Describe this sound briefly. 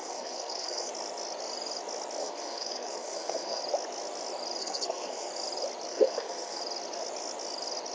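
Night chorus of frogs and insects at a waterhole: a steady, evenly pulsing high insect trill over a continuous chatter of frog calls.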